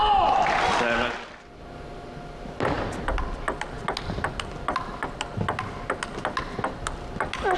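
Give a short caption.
Table tennis rallies.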